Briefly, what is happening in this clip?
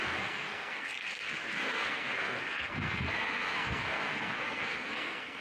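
Sea water sloshing against a small boat's hull, with wind noise on the microphone and a couple of faint clicks.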